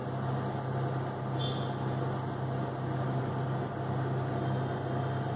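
A Samsung microwave oven running while it heats a bowl of water: a steady low hum with fan noise.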